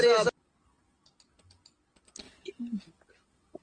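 A man's voice, cut off abruptly about half a second in, then near silence broken by a few faint clicks and a brief faint murmur.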